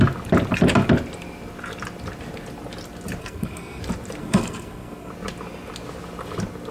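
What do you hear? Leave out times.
Tongs clacking and knocking against the stainless inner pot of an electric pressure cooker as beef short ribs are turned in a wine, broth and tomato sauce, with wet squelches of the meat.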